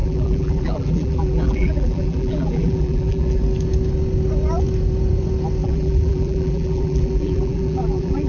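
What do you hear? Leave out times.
Jet airliner on its takeoff roll, heard from inside the cabin.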